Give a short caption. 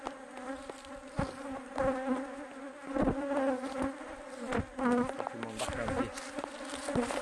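Honeybees buzzing around an opened hive, a steady hum, with several sharp knocks and bumps from the wooden hive box and lid being handled.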